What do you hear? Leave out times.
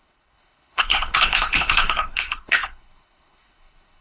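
Computer keyboard being typed on in three bursts of rapid keystrokes, with short pauses between them.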